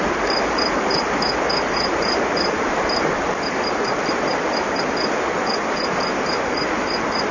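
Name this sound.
insect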